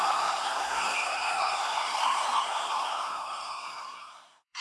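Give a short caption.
A club crowd cheering and whooping, with scattered yells over the roar.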